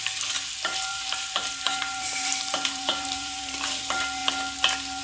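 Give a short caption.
Small coconut pieces sizzling as they roast in ghee in a metal uruli, browning. A spoon stirs and scrapes them around the pan with frequent clicks and taps against the metal, over a steady tone.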